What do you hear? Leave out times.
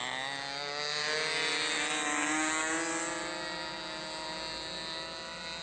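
Model airplane's .15-size nitro glow engine running in flight, its propeller buzzing steadily.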